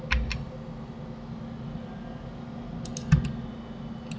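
Computer keyboard keys and mouse buttons clicking as Blender shortcuts are used: two clicks near the start, a quick run of clicks a little past three seconds, and one more near the end, over a faint steady hum.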